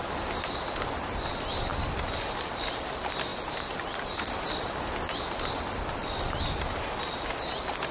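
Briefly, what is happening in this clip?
Steady rain pattering on a canvas tent.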